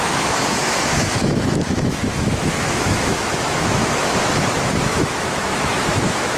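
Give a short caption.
Surf breaking on a sandy beach, a steady rushing wash of waves, with wind buffeting the microphone.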